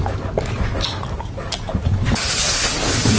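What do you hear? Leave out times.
Close-miked wet licking of a glass plate coated with popping candy: many small tongue clicks and crackles.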